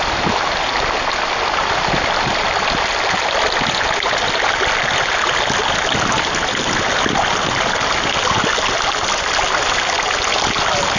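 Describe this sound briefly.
Water pouring and splashing from a tiered stone garden fountain: a steady rush that grows gradually louder.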